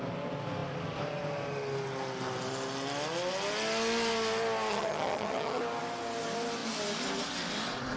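Unlimited banger race cars' engines running on track, one engine climbing in pitch about two and a half seconds in and easing back down a few seconds later.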